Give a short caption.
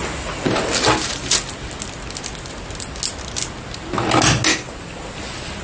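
Unpacking and handling items on a desk: paper packaging rustling.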